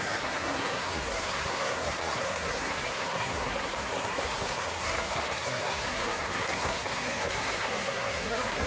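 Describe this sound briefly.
Water running and splashing over rocks in a shallow rocky stream cascade, a steady rushing sound.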